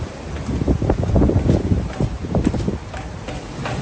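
Footsteps on a ship's steel stairs and deck: an uneven series of short knocks.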